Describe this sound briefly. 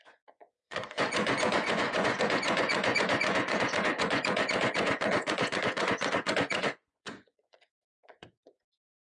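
A Herzberg double-barrel bassoon reed profiler cutting cane: its blade scrapes the cane in rapid clicking strokes as the carriage is worked back and forth.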